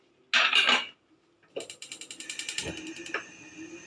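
A brief loud noise about half a second in, then a gas stove's push-button igniter clicking rapidly for about a second and a half until the burner lights.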